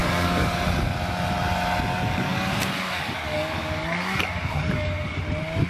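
Polaris snowmobile engine running under load as it tows a drift boat across the snow. The engine note holds fairly steady, wavering up and down a little.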